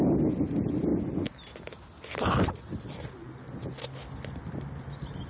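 Wind rushing over the microphone and tyres rolling on asphalt during a bicycle ride. It is loud for about the first second and a half, then quieter, with one short loud rush of noise about two and a half seconds in.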